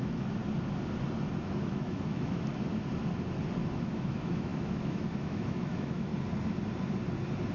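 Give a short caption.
Steady cabin noise of a Boeing 777-200ER taxiing, its engines at taxi power giving a constant low drone, heard inside the cabin.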